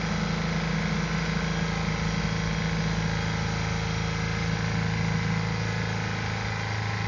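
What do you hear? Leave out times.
Valpadana walk-behind tiller with an 8 hp, 359 cc Lombardini engine running steadily while its tines work the garden soil.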